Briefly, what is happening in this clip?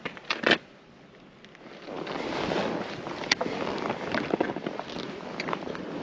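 Mountain bike ridden on a rough, gritty road.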